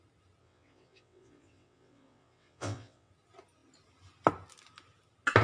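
A few short knocks and clunks of a plastic soda bottle and a drinking glass being handled on a stone countertop, the loudest near the end.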